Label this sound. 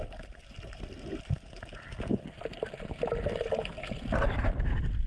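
bubbles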